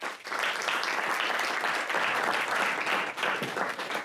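Audience applauding, building up quickly at the start, holding steady, then beginning to die away near the end.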